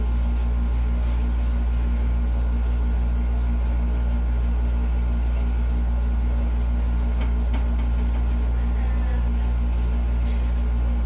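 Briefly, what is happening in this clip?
Steady low hum of room tone, with a few faint clicks scattered through it.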